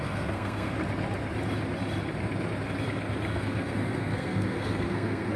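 A steady, unbroken low engine hum with a constant rumble of background noise.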